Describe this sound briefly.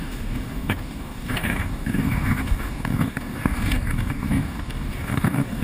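Kayak being paddled on a calm river: a steady, muffled low rush of water and wind on the boat-mounted camera, with the paddle blades splashing in now and then.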